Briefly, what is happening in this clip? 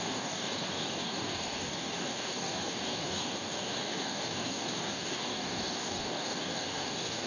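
Heavy rain pouring steadily onto the sea, a dense, even hiss that never lets up.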